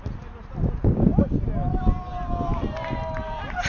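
Men's voices shouting and calling out, some in long drawn-out calls, with wind rumbling on the microphone. A sudden knock comes near the end, followed by a quick burst of shouts.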